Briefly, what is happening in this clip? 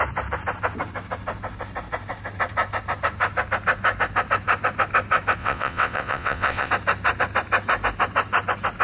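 Recorded steam-locomotive chuffs of the Ffestiniog Railway's 'Prince' from a Digitrains ZS045P2 DCC sound project, played through the speaker of a Bachmann Baldwin narrow-gauge model loco running on track.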